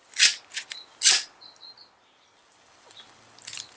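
Handheld lighter struck twice to light a cigarette: two sharp, scratchy flicks about a second apart, the second louder, with a couple of small clicks between them and a faint crackle near the end.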